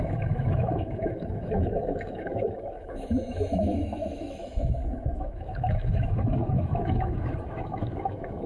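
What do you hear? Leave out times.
Diver breathing through a scuba regulator underwater: a short hiss as each breath is drawn.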